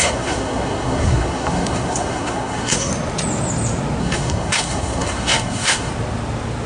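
Footsteps scuffing on a concrete walkway as a person walks, a few sharp steps standing out, the loudest about four and a half seconds in, over a steady low hum. A short run of faint high chirps comes about three and a half seconds in.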